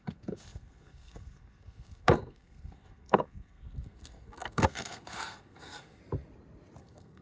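Kitchen knife cutting a raw cow tail into pieces at the joints on a wooden cutting board: a series of irregular knocks of the blade and the tail on the board, the loudest about two seconds in.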